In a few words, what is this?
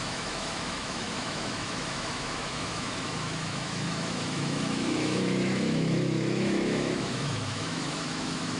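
road traffic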